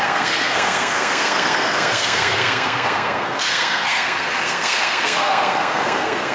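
Ice hockey play: skate blades scraping the ice and sticks and puck clacking, with a few sharp hits standing out every second or two over a steady rink hiss.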